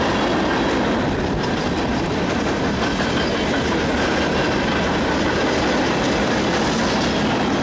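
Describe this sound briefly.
Freight train's boxcars and bulkhead flatcars rolling past close by, their steel wheels running on the rails in a loud, steady clatter.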